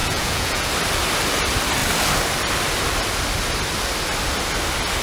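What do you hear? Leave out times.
Steady, even rush of sea waves, with no distinct breaks or strokes.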